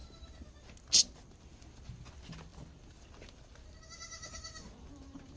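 A doe goat in labour gives one short, wavering bleat about four seconds in, followed by a fainter low call. A brief sharp click about a second in is the loudest sound.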